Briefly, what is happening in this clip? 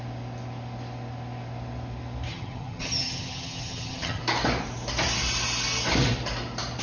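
FADAL VMC4020 CNC vertical machining center with a steady low hum.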